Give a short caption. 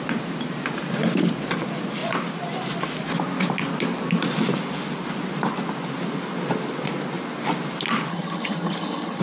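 Scattered light clicks and taps of metal parts as the brake pads and pin are fitted back into a 1983 Honda Shadow VT750C front brake caliper by hand.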